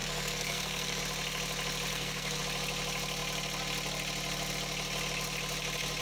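Brand-new Yanmar 3YM30 three-cylinder marine diesel idling steadily in a sailboat's engine compartment, freshly installed and running.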